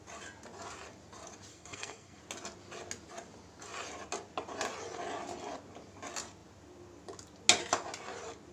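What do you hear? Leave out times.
Metal ladle stirring thick tamarind chutney in a metal kadhai, with irregular scrapes and clinks against the pan.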